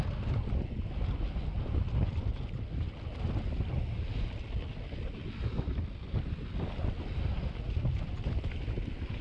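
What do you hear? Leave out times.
Mountain bike riding down rocky singletrack: wind rushing over the microphone with tyre rumble over slickrock and dirt, and scattered clicks and rattles from the bike.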